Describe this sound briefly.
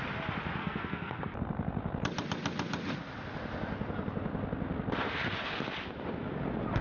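AH-1Z Viper's M197 20mm three-barrel cannon firing short rapid bursts.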